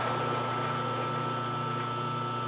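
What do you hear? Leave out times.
Big American Tool Works metal lathe running with a steady mechanical hum.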